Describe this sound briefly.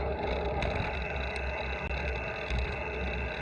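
Wind buffeting a handlebar-mounted camera and the steady hum of a bicycle riding on asphalt on 30 mm slick road tyres, with small knocks and rattles from the bars.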